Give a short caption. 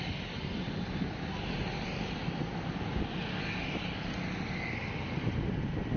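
Motorcycle ride in city traffic: the engine running steadily under a constant rush of wind and road noise, with other motorcycles and cars alongside.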